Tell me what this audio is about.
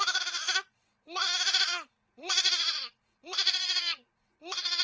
Sound effects > Animals
A baby goat kid bleating. Human imitation.